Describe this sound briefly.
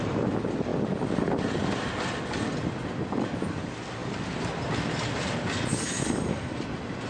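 Double-stack intermodal freight train's well cars rolling past steadily, wheels clicking over the rail joints, with a couple of brief high wheel squeals.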